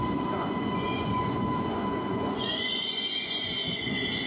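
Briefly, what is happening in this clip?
Queensland Rail NGR electric multiple unit running into a platform: a rumble of wheels on the rails with a steady high tone over it.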